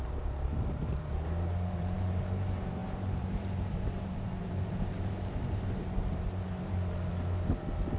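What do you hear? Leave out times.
Yamaha 9.9 outboard motor running at steady cruising speed, pushing the small boat along, with wind buffeting the microphone.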